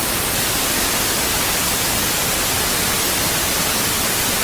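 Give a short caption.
Steady, loud hiss of static, even and unchanging, with no other sound in it.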